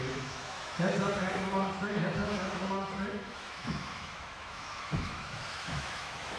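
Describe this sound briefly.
Electric 4wd RC buggies racing on an indoor carpet track: a thin motor whine and tyre hiss.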